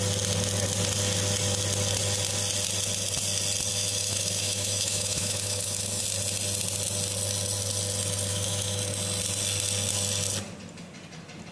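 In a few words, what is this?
welding arc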